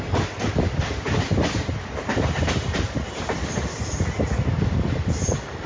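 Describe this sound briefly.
Passenger train carriage running on the rails.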